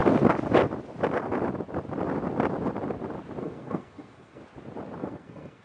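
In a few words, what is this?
wind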